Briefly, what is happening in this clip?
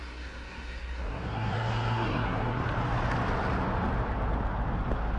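Caterpillar wheel loader's diesel engine running at a low, steady note.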